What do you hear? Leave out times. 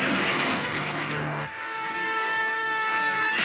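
Dubbed air-combat sound: aircraft engines with rapid machine-gun fire.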